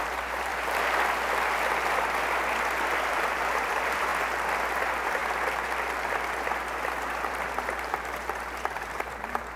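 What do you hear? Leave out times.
Audience applauding.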